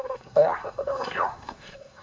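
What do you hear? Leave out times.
Male black grouse display calls: a low bubbling cooing runs throughout.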